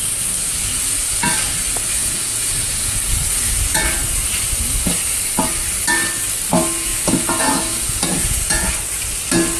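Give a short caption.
Sliced sausage, chillies and tomato sizzling in a wok while a metal spatula stirs and scrapes them, its strokes knocking against the pan at irregular intervals and making it ring briefly.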